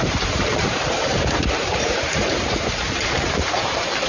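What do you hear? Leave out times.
Heavy rain mixed with hail falling on roofs and pavement.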